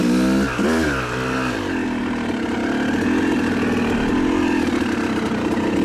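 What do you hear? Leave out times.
Yamaha YZ250 two-stroke single-cylinder dirt bike engine running under way, its revs rising and falling with the throttle.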